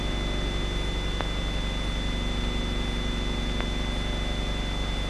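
Steady hum and hiss of an old film soundtrack, with two thin high tones held steady underneath and two faint clicks, one early and one past the middle.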